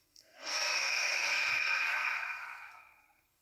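A man's audible breathing during a breathing exercise: a soft breath ends just after the start, then about half a second in comes a long, louder breath, most likely the breath out, that fades away over about two and a half seconds.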